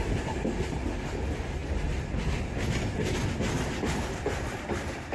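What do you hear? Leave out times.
Passenger train coaches rolling away from the station, wheels rumbling and clicking over the rail joints with a few sharp clanks.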